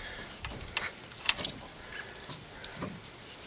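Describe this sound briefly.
Scattered light metallic clicks and ticks from a truck's steering tie rod end being turned by hand on its threads.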